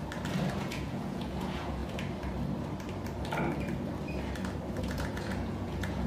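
Rats moving about beside a plastic bucket trap, making faint irregular scratching and clicking sounds, with a couple of slightly louder clicks about half a second in and near the middle.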